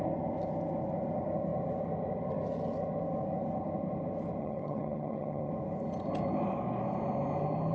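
Remote-controlled 5-inch-gauge model MaK 1200 diesel locomotive running along the track, its onboard sound module playing a diesel engine sound over the rolling of its wheels on the rails. About six seconds in there is a click, and the sound then grows a little louder.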